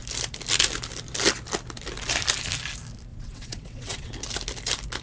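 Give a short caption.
Trading-card pack wrappers being torn open and crinkled by hand, with cards rustled and stacked.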